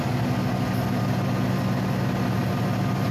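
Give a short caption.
A heavy vehicle's engine idling steadily with a low hum, over street traffic noise.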